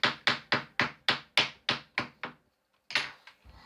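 A small digging tool tapping rapidly and evenly into a plaster fossil-dig brick, about four taps a second. The taps stop about two and a half seconds in, followed by one more knock.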